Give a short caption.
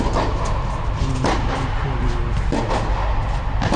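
Tennis rally.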